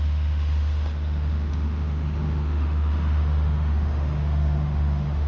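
Pigeon meat frying in a pan over a charcoal stove: a steady sizzle while it is stirred, over a loud, steady low rumble.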